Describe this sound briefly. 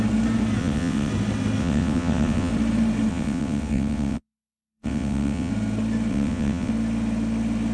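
A vehicle engine running at a steady speed, its drone unchanging.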